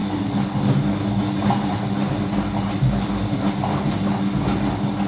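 Siemens iQ100 front-loading washing machine in its main wash: the drum turning the laundry, with soft, irregular knocks over a steady motor hum.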